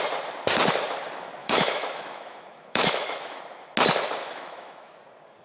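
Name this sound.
handgun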